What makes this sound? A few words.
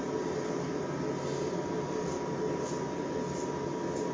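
safety razor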